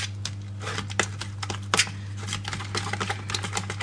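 Spoon stirring a thick mayonnaise sauce in a plastic tub, with quick, irregular clicks and taps of the spoon against the tub over a steady low hum.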